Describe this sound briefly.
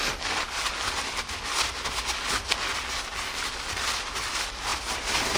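Dremel rotary tool with a cut-off disc cutting into the steel lower steering-head bearing race, to open the race so it loses its grip on the stem.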